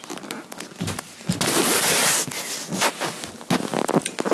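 Close handling noise: a series of knocks and taps with a brief loud rustling scrape, as a hand moves against a tablet near its microphone.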